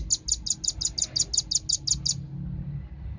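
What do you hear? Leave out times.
Velvet-fronted nuthatch calling.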